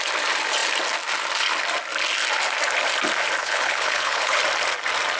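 Hot coconut oil sizzling in the wells of a paddu (guli appa) pan as spoonfuls of rice-and-curd batter are poured in: a steady, even hiss.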